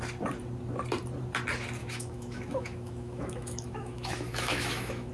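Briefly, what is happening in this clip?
Close-up chewing and mouth sounds of someone eating grilled salmon and fries, with scattered small clicks and crackles as a plastic fork works in a moulded-fibre takeout box. A steady low hum sits underneath.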